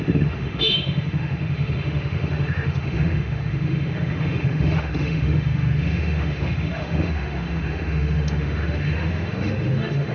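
Indistinct voices over a steady low rumble.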